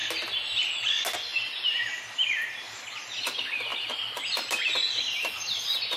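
Small birds chirping faintly and repeatedly, with a few light clicks and taps as bottles are handled on a table.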